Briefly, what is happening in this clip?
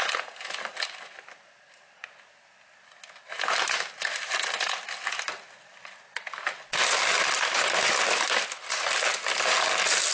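Crinkling of a plastic bag of dried seaweed (miyeok) as it is handled and opened, with the brittle dried seaweed rustling and crunching as it is pulled out.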